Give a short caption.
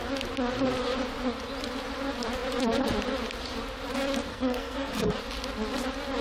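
Honeybees humming steadily around an opened nucleus hive, with single bees now and then buzzing close by. Several sharp knocks of wooden hive parts being handled as the hive is covered up.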